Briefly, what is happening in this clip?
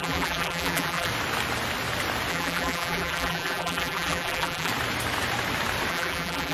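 Steady rain falling, an even, unchanging hiss.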